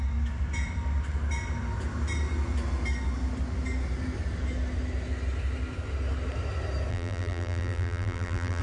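Amtrak Heartland Flyer passenger train rolling on the rails with a steady low rumble, its wheels clicking over rail joints about every three-quarters of a second; the clicks fade out about halfway through.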